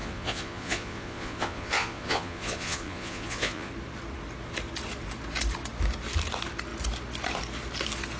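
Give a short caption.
Close-up crunching of a mouthful of freezer frost being chewed.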